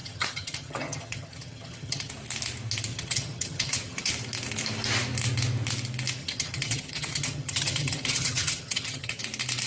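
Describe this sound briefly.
Black mustard seeds popping and crackling in hot oil in a kadai.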